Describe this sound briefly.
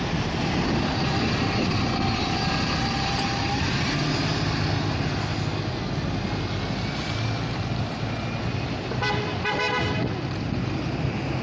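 City-centre traffic, mainly buses running past.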